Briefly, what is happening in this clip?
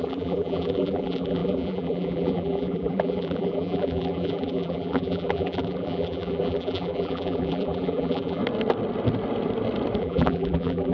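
Steady rush of wind over a bike-mounted action camera's microphone, mixed with tyre and road noise from a road bike riding fast in a racing pack. Scattered light clicks and knocks from the bike running over the road surface.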